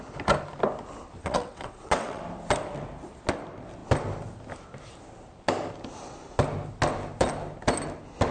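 Plastic body panel of a BMW F900XR being pressed and tapped back into place by hand: a series of irregular knocks and clip snaps as it seats.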